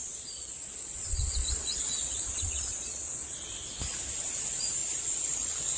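Steady high-pitched chorus of summer insects buzzing in a field, with a few faint bird chirps and some low bumps about a second and a half to two and a half seconds in.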